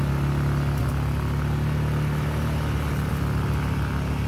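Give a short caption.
ATV engine running steadily while riding a dirt trail.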